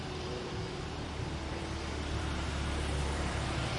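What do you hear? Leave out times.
Airbus A320-family jet airliner engines running at low thrust as the aircraft rolls along the runway and taxis past, a steady jet rumble mixed with outdoor traffic and wind noise.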